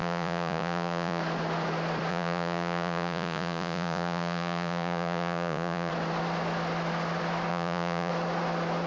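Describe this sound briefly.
Kawasaki SX-R 1500 stand-up jet ski's four-cylinder engine running at a steady, unchanging high pitch while the ski cruises at speed. A constant rush of water spray runs underneath.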